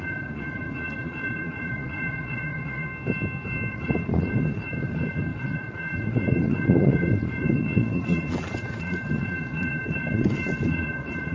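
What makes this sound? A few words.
crossing bell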